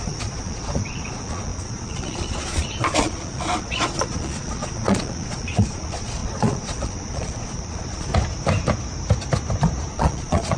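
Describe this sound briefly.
Plastic engine cover of a Lexus CT200h being handled and pressed back down onto its rubber grommets: scattered knocks and clicks, a dozen or so sharp ones. A steady high insect trill runs underneath.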